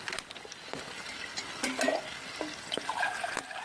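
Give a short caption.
Wood campfire crackling, with irregular sharp pops scattered throughout, mixed with the small sounds of eating: a fork scraping through food in a paper bag and brief mouth sounds.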